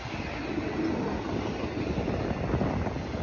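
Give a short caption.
Freight train rolling past, its wheels clacking over the rails.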